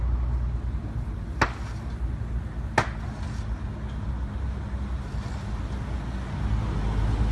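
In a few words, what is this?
car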